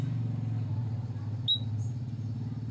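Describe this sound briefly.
White-headed munia giving scattered single high chirps.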